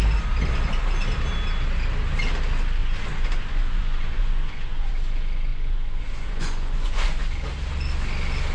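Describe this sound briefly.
Double-decker bus running, heard from the upper deck: a steady low engine and road rumble with occasional knocks and rattles from the bus body.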